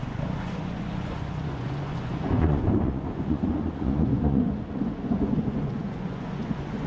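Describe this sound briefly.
Heavy rain pouring steadily.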